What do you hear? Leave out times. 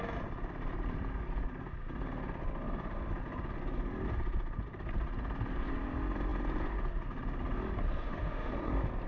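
Dirt bike engine working at low speed up a rocky singletrack, its revs swelling and dropping again and again as the throttle is worked.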